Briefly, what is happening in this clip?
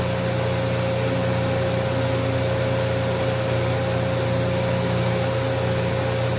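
Steady background hum with a constant mid-pitched tone that does not change.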